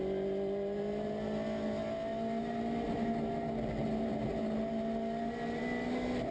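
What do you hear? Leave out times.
Ford Cortina race car's engine heard from inside its stripped cabin, pulling hard under full throttle.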